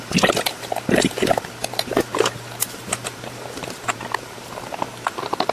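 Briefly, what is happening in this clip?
Torx screwdriver working the security screws out of a hard drive's metal top cover: irregular small clicks, ticks and scrapes of the bit on the screw heads and case, with crinkling as the bit pushes through the label over the hidden screw.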